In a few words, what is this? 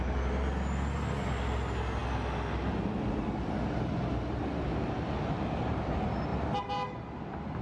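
bus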